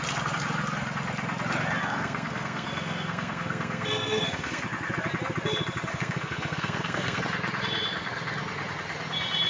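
A vehicle engine running steadily at a low idle, its beat coming through more plainly about four to six seconds in. A few short high chirps sound over it.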